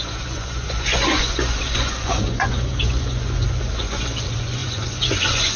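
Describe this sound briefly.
Fish pieces sizzling as they fry in hot mustard oil in a kadhai, a steady hiss, with a few short clinks of a spatula against the pan.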